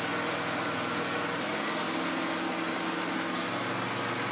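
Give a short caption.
Riding lawn mower's small engine running steadily.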